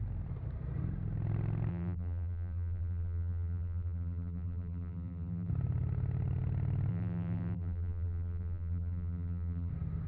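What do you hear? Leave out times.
1997 Honda VT 600 C Shadow's V-twin engine, on its stock exhaust, running under way at cruising speed.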